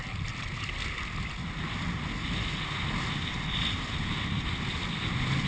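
Wind rumbling on an action camera's microphone over a steady rush and splash of choppy water as a kitesurfer is pulled through it.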